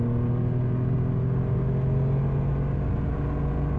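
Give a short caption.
A 1990 Nissan 300ZX's 3.0-litre V6 accelerating hard through the gears, heard from inside the cabin, on a car with a small exhaust hole.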